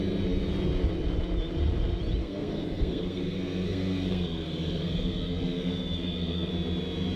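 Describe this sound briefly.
DJI Flamewheel F450 quadcopter's four electric motors and propellers whining steadily in flight, the pitch shifting a little now and then as the throttle changes.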